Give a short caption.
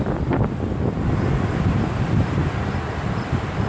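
Wind buffeting the microphone over a steady low rushing noise.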